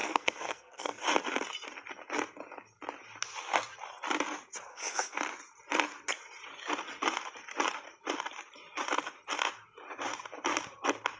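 Reshaped ice coated in matcha and milk powder being crunched and chewed in the mouth, close-miked: a run of irregular crisp crunches, about two or three a second.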